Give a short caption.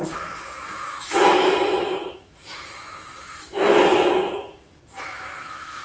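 A person blowing up a large clear 24-inch Belbal latex balloon by mouth.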